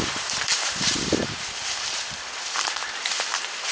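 Footsteps on rough outdoor ground, with scattered crunches and sharp clicks and a couple of heavier low thuds in the first second and a half.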